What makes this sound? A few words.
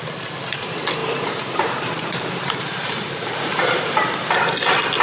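rustling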